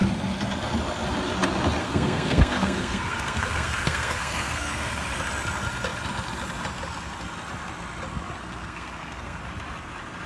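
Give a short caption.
Hornby Flying Scotsman OO-gauge model train running around its track: the small locomotive's motor and wheels on the rails give a steady whir and hiss.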